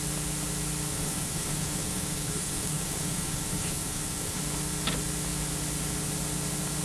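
Steady tape hiss and mains hum from an old VHS soundtrack, with a faint single click about four and a half seconds in.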